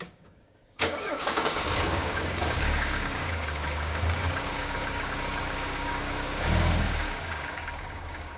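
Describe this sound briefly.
Carburetted Mercedes-Benz M102 2.0-litre four-cylinder cold-starting with the gas pedal pressed to enrich the mixture. There are a couple of faint clicks.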